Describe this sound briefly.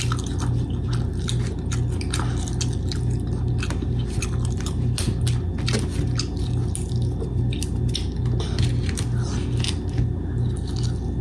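A toddler chewing a sandwich close to the microphone: irregular small wet clicks and smacks of the mouth, over a steady low hum.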